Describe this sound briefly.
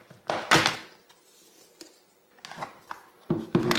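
A small Torx screwdriver turns out the case screws of a 70mai Midrive PS06 jump starter, with light clicks and ticks of the driver and of small screws set down on a wooden table. Later come several louder knocks and clatters as the plastic case is handled and its back cover is taken off.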